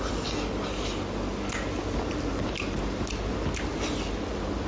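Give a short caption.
A person chewing and biting mouthfuls of meat and rice close to the microphone, with frequent irregular wet mouth clicks and smacks.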